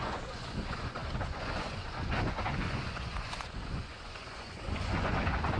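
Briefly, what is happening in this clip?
Mountain bike descending a rough dirt trail at speed: wind buffeting the helmet or chest camera's microphone as a heavy low rumble, with the tyres on the dirt and the bike rattling over the bumps.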